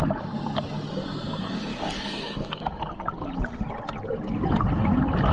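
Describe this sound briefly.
Scuba diver breathing through a regulator underwater.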